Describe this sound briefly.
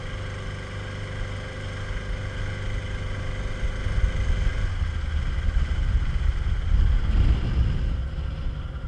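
Small inflatable speedboat's motor running under way, with wind and water noise on the microphone.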